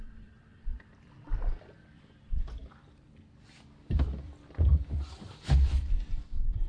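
Wind buffeting the microphone in short gusts. More than halfway through come several sharp knocks and a brief hiss as a hooked crappie is swung out of the water and handled in the boat.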